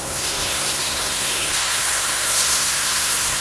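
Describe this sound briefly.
Liquid rushing steadily into a wheel-cleaning bucket.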